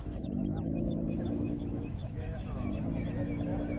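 A car engine running with a steady, low, even note that drops away briefly about two seconds in before resuming, under the chatter of a crowd.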